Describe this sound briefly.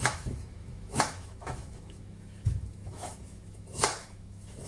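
Kitchen knife cutting raw potatoes on a plastic cutting board, with chunks dropped into a glass bowl: about a dozen irregular sharp knocks and taps, separated by quieter handling.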